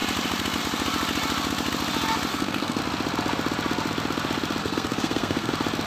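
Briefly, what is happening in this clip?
Homemade engine-driven circular sawmill running steadily while its blade saws a cempaka log into boards.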